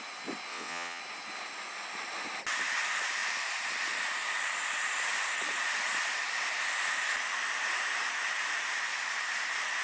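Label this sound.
hiss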